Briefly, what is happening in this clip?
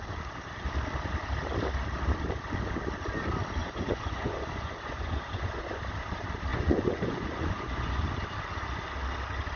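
Ferguson TEF20's four-cylinder diesel engine running steadily under load as the tractor pulls a mounted plough through the soil, with a deep, even low rumble.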